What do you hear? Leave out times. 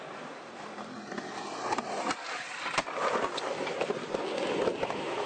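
Skateboard wheels rolling in a continuous rushing noise, broken by repeated sharp clacks of the board and trucks striking the ground and obstacles.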